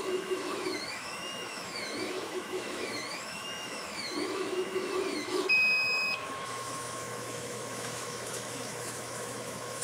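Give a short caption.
Monport Reno Pro CO2 laser cutter's stepper motors whining as the head traces a circle cut, the pitch rising and falling over and over.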